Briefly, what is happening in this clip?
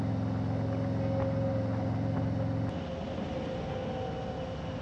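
Harley-Davidson Road King's V-twin engine running steadily at cruising speed, with wind and road noise.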